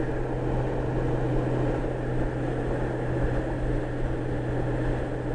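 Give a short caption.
Honda GL1800 Gold Wing's flat-six engine running at cruising speed, with wind and road noise.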